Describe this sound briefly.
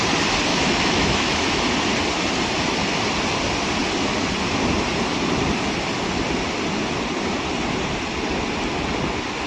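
Pacific Ocean surf breaking and washing up a flat sand beach: a steady, continuous rush of waves that swells and eases only slightly.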